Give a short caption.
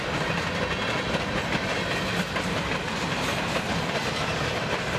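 Covered hopper cars of a long freight train rolling past at trackside, a steady, loud and unbroken noise of steel wheels on the rails.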